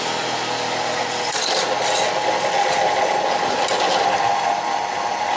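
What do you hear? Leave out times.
Bench drill press running steadily, its bit fed down into a metal workpiece held in a vise. A few sharp knocks come now and then over the steady hum.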